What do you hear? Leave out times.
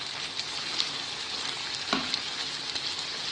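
Mutton liver adobo sizzling steadily in a pan, simmering in a little of its own sauce, stirred with a slotted spatula that clicks against the pan now and then.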